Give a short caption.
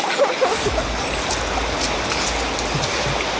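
Steady rush of a flowing river.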